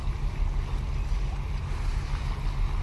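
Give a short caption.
Steady wind buffeting the microphone, a heavy low rumble, with seawater washing and splashing against concrete breakwater blocks.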